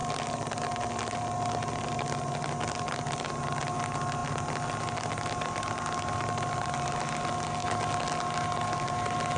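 Diesel-electric locomotive approaching under load on an uphill grade, its engine running with a low throbbing hum and a steady high whine. Scattered ticks of rain patter over it.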